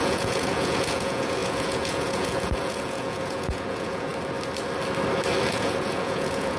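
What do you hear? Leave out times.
Stick (MMA) welding with a MultiPro MMA 120 G-KRK inverter welder set to 120 A: the arc crackles and hisses steadily over a steady hum from the machine, with a few sharp pops.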